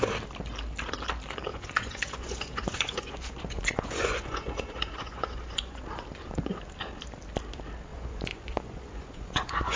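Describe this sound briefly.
Close-up eating sounds of rice and curry eaten by hand: wet squishing as rice is mixed into gravy, with chewing and lip-smacking in a dense run of irregular clicks and smacks. The whole track is played at double speed.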